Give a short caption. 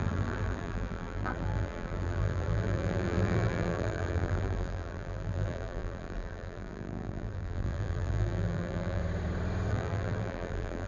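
Motorcycle engine heard from on the bike, its revs rising and falling again and again in stop-and-go riding, over surrounding traffic noise.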